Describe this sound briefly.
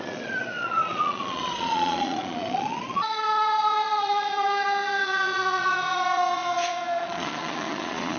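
Fire apparatus sirens in a run of clips.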